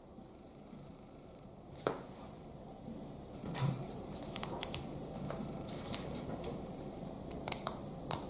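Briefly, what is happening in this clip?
Lego plastic plates and bricks being handled and snapped together: scattered sharp clicks, a few coming in quick little runs.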